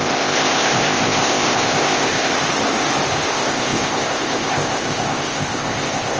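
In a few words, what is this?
rain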